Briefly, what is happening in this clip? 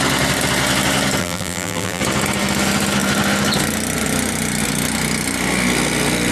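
Toro Power Clear 210E single-stage snowblower running steadily while throwing wet, slushy snow.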